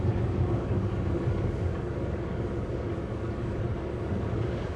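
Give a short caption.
A car's engine and road noise heard from inside the cabin while driving, a steady low rumble.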